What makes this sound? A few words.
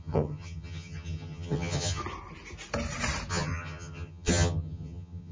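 rubbing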